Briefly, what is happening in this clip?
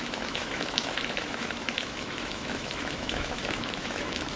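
Steady rain: a dense hiss with many separate drop ticks.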